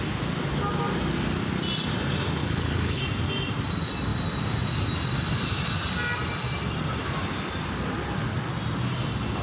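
Dense two-wheeler and auto-rickshaw traffic running, heard from among it: a steady drone of small engines and road noise.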